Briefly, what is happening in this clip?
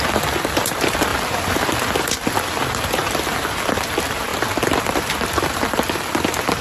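Steady rain falling, with many irregular drops pattering on a tarp overhead and on the dry leaf litter, and a few louder single drips.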